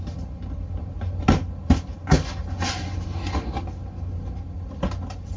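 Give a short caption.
Cardboard box being opened by hand: card rustling and scraping as the outer sleeve comes off and the lid is lifted.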